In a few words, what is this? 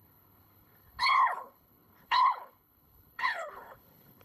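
puppy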